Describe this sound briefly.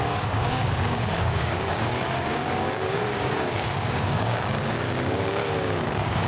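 Several V8 demolition derby cars' engines revving up and down together, their pitches rising and falling over and over as the cars push and ram.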